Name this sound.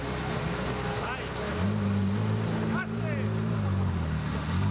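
car engine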